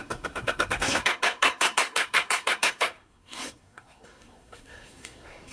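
Claw hammer tapping rapidly on a steel butt hinge, about ten light metal-on-metal strikes a second for some three seconds, then two single taps.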